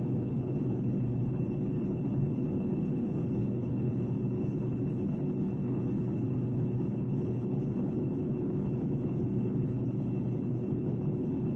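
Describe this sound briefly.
Fokker 70's rear-mounted Rolls-Royce Tay turbofan running steadily in flight, heard from inside the cabin right beside the engine: a dense, even rumble with a steady high whine over it.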